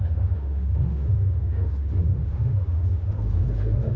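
People talking, their words not clear, over a strong, steady low rumble.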